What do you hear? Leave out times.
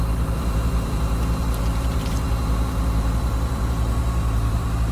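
Tank truck's heavy engine idling steadily with a fast, even throb.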